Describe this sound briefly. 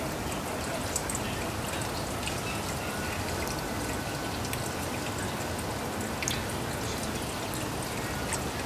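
Sparrow bathing in a shallow ceramic birdbath: light splashing and dripping of water over a steady hiss, with scattered small ticks and one sharper tick late on.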